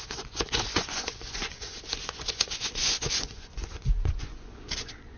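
A 7-inch record's card picture sleeve and paper inner sleeve being handled: a run of paper rustles, slides and light taps that dies away about five seconds in.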